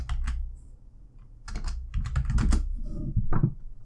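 Computer keyboard keystrokes: a few quick clacks at the start, a cluster about two seconds in, and a heavier knock about three and a half seconds in.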